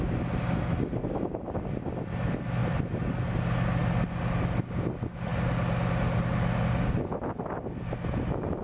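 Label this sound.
wind, engine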